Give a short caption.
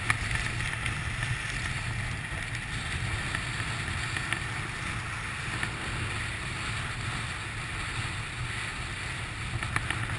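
Alpine skis sliding and scraping over groomed snow on a downhill run: a steady hiss that grows louder in stretches, over a low rumble.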